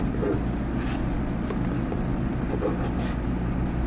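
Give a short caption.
Ballpoint pen writing on paper: faint, irregular short scratches and taps of the pen strokes, over a steady low hum.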